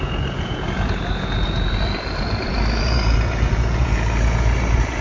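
Wooden fishing boat's diesel engine running as the boat approaches under way, a deep steady rumble that grows louder in the second half, with a thin high whine slowly rising in pitch.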